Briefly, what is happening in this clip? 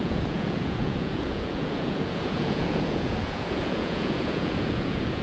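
Ocean surf breaking and washing up a sand beach, swelling and easing as the waves come in, with wind gusting on the microphone.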